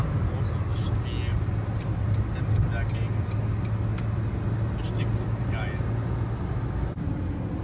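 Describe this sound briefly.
Steady road and engine noise inside a car's cabin while driving at motorway speed.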